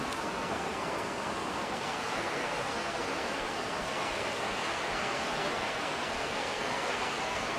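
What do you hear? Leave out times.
Steady rush of a fast mountain river running over boulders and rapids.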